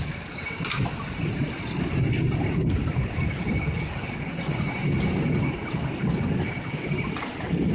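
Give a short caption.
Steady rainfall during a thunderstorm.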